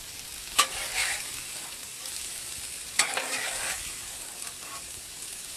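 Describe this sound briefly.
Onions, mushrooms and bacon sizzling on a Blackstone flat-top griddle.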